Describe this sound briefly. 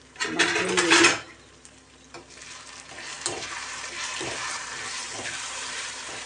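A metal spoon clatters and scrapes as it stirs drumstick-and-tomato curry in a black kadai.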